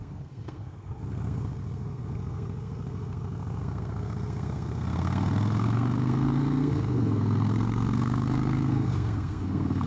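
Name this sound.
motorcycle engine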